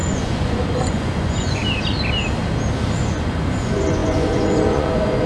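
Outdoor background of a steady low rumble of distant traffic, with small birds chirping high above it. From about four seconds in, a distant horn holds a chord of several low notes.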